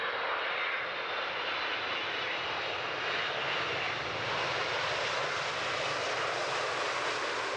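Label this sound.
jet airliner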